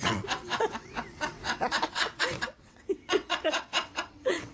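Laughter: a quick run of short bursts that breaks off briefly a little before three seconds in.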